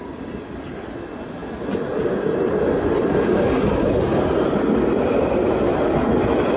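A city tram approaching and passing close by. Its running noise grows louder from about one and a half seconds in and stays loud to the end.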